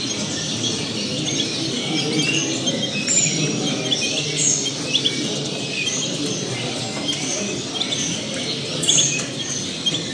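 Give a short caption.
Caged finches chirping and twittering: a steady stream of short, high chirps and brief trills, over a steady low background din.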